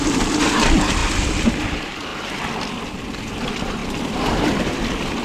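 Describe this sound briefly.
Mountain bike riding down a damp dirt singletrack: tyre rumble on dirt, rattles and knocks as it goes over bumps, and wind on the microphone. Several short, steady buzzes come and go through the ride.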